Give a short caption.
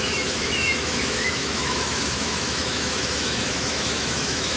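Steady sizzle of food frying in hot oil.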